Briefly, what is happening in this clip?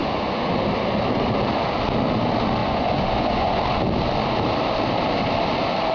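Storm-sewer geyser.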